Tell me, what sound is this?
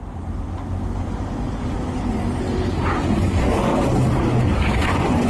Sound effects > Vehicles
final bus 1
bus, hervanta, finland